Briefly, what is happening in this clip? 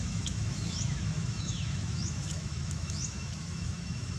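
Outdoor ambience.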